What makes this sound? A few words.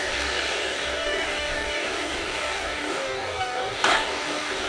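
meat slicer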